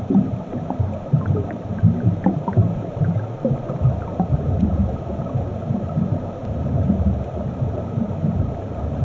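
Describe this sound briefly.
Underwater ambience picked up by a submerged camera: a steady, wavering low rumble of water with scattered faint clicks and crackles.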